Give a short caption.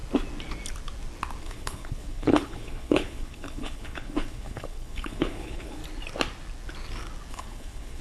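Green grapes being bitten and chewed: irregular small crunches and clicks from the mouth.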